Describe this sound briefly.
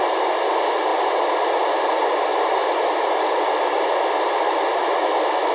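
Steady FM receiver static from a radio tuned to the SO-50 amateur satellite's downlink, with no station coming through.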